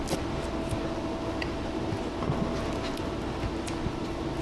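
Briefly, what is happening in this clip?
A knife blade prying and scraping along the seam of a Lexus SC300 tail light, working into the heat-softened sealant between the lens and the plastic housing. It gives scattered small clicks, ticks and scrapes over a steady faint hum.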